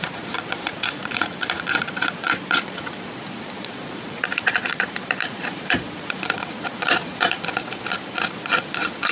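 Light taps and clicks of a small metal screwdriver tip against the parts of a circuit board and the plastic case it sits in, with the case shifting in the hands: a scattered run of sharp clicks, pausing for about a second and a half a third of the way in.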